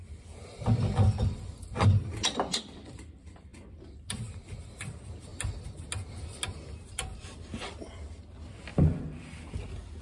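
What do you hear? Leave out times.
Hand work with a pipe wrench on a gas boiler's gas pipe and valve: scattered metal clicks, scrapes and knocks, with a few louder thumps spread through.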